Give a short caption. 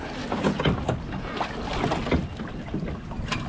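Water lapping and splashing irregularly against the hull of a small sailing catamaran under way, with wind on the microphone.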